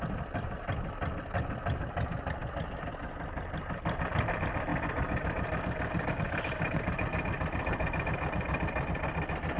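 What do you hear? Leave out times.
A fishing boat's engine idling steadily.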